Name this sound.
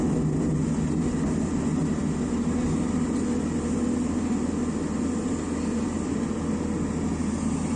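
excavator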